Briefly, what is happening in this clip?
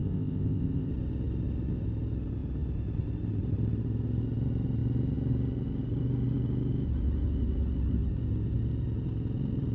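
Motorcycle engine, the rider's own Suzuki TL V-twin, running steadily at road speed with rushing air noise.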